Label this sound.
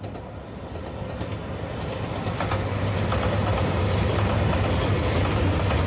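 train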